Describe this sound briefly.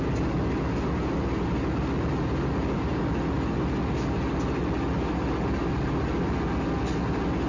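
KAI diesel-electric locomotive's engine running loud and steady at close range as the locomotive moves slowly past.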